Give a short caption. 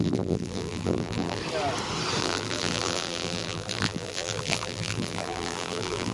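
Small waves washing and breaking on a sandy shore, with wind buffeting the microphone.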